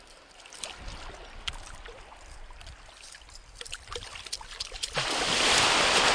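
Light water sloshing and wind rumble. About five seconds in, a sudden loud rush of splashing water lasts about two seconds as a released blacktip shark kicks its tail and bolts off through the shallows.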